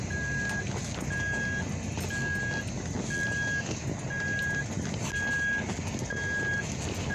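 A Toyota 4Runner's cabin warning chime beeping steadily, about once a second, over the low rumble of the truck driving over rough ground, with a sharper knock about four and a half seconds in.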